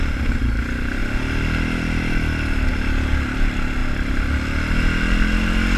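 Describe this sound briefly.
2002 Honda Foreman 450 ATV's single-cylinder four-stroke engine running continuously under load as it pulls through snow. The revs rise and fall several times.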